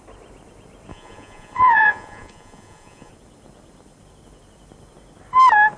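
A bird calls twice, about one and a half seconds in and again near the end: each call is a single short, loud, slightly falling note.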